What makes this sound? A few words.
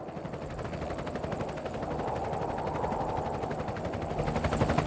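rattle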